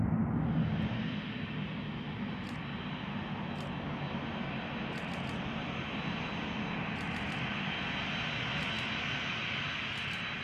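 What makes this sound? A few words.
jet engine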